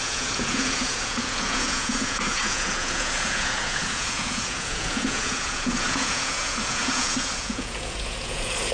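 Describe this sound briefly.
Chopped vegetables sizzling steadily in olive oil in a pot over medium heat as they sweat down. A few light clicks come from the wooden spoon stirring them against the pot.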